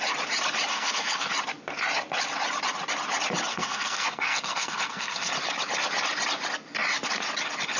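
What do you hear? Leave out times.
A spoon stirring thick glue slime mixture in a paper bowl, scraping round the bowl in quick continuous strokes with a few short pauses.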